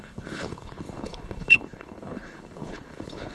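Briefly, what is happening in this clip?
Footsteps and rustling through dry vegetation, a steady scuffing noise.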